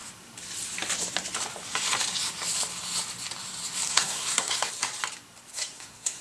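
Crinkling and crackling of a paper sticker sheet being handled as a sticker is peeled from its backing, dense for a few seconds and then trailing off into a few separate clicks.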